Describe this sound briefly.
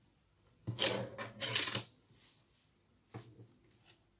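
Hands handling and smoothing a piece of fabric on a wooden tabletop.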